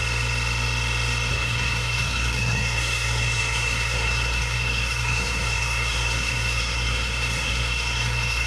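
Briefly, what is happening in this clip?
Craftsman 6-inch bench grinder running at full speed with a steady hum and a high whine, a curved carving gouge held against its buffing wheel to hone the edge.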